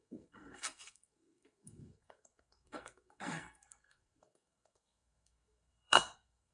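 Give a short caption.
Close-miked sounds of a hot-sauced rotisserie chicken drumstick being torn off and bitten into: scattered sharp clicks and smacks with wet tearing between them.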